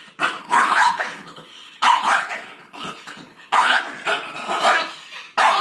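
Small black-and-tan dog barking and snarling in about ten sharp, loud bursts, guarding its chew bones from an approaching foot.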